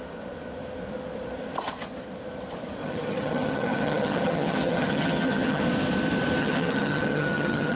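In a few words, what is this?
electric locomotive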